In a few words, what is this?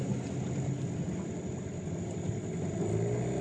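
outboard motor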